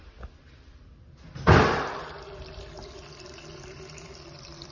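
Automatic sensor faucet turning on: a sudden loud gush about one and a half seconds in, then water running steadily into the sink basin.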